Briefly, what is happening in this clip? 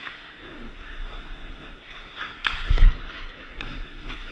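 Ice hockey rink during open practice: skate blades scraping on the ice under a steady hiss, with scattered sharp clacks of sticks and pucks.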